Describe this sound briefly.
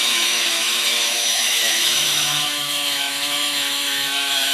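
Handheld rotary tool with a thin cut-off disc running and cutting through a diecast metal toy truck body. It gives a steady whine that shifts slightly in pitch as the disc bites into the metal.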